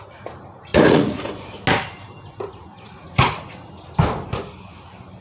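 Four hard thuds of a basketball being bounced and shot at a portable hoop, the first and loudest about a second in with a short ringing after it.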